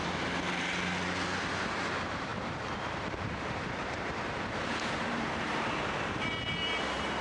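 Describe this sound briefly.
Diesel engines of asphalt paving machinery (paver, tipper truck, tandem rollers) running steadily, their pitch rising and falling as the machines work.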